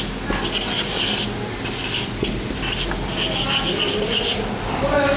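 Marker pen writing on a whiteboard: faint scratchy strokes in short runs with brief pauses between them.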